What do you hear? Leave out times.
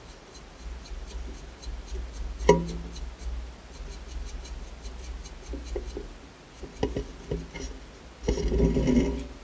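Hand work on a plastic guitar binding strip: tools and parts handled with a few knocks and clicks, and a stretch of rubbing.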